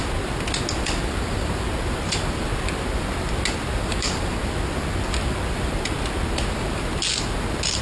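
Scattered light metallic clicks and taps from a hand tool working in a motorcycle cylinder head, with two short scraping sounds near the end.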